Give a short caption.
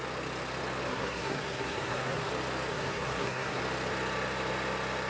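Large gasoline-engined trailer-mounted wood chipper running steadily while branches are fed in and shredded, with noisier stretches of chipping over the engine's steady hum.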